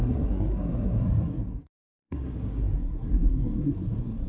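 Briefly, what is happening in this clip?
Steady low rumble of a car's engine and tyres on the road, heard from inside the moving car.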